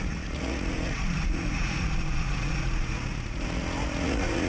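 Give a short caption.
Suzuki motocross bike's engine revving up and down repeatedly as it is ridden hard, heard from a helmet-mounted camera with heavy wind rumble on the microphone.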